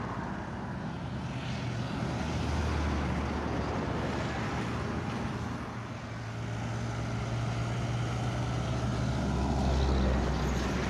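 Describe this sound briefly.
Highway traffic: diesel trucks and smaller vehicles passing close by, tyre and engine noise swelling and fading as each one goes past, over a deep engine drone that rises and falls several times.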